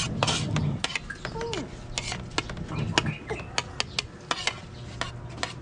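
Metal spoon scraping and clinking against a plastic plate in a quick, irregular run of clicks and scrapes.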